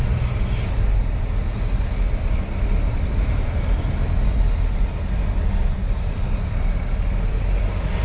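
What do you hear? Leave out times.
Cabin noise of a 2018 Volvo XC90 D5 cruising: its four-cylinder twin-turbo diesel engine and tyres make a steady, deep rumble, heard from inside the car.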